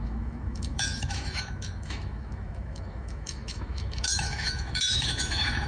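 Kitchenware clinking: three sharp clinks with a brief ringing after each, about a second in, then two more close together near the end.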